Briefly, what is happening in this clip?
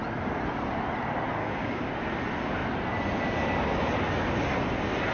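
An emergency vehicle siren sounds over a steady rushing background noise.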